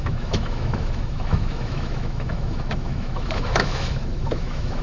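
Small open skiff on the water: a steady low rumble, with about half a dozen light knocks and slaps scattered through it. The loudest knock comes a little under four seconds in.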